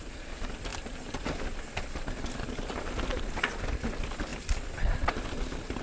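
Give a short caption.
Mountain bike riding fast down a rutted dirt singletrack: the tyres crunch over dirt and stones, and the bike clatters with many sharp knocks and rattles over the bumps. Wind rumbles steadily on the microphone.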